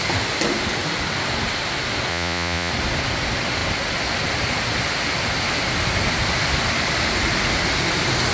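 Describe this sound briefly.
Steady loud rush of a waterfall and the shallow stream running through a concrete road tunnel, the water noise filling the enclosed space.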